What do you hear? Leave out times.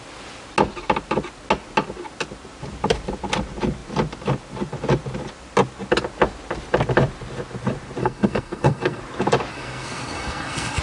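Runs of sharp clicks and ticks from a screwdriver and the plastic dashboard trim as the self-tapping screws holding the glove box are undone, with pauses between the runs.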